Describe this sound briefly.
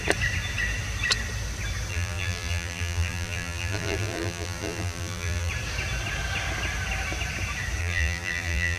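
Forest ambience: a steady, fast-pulsing high chirring that runs throughout, over a low background hum.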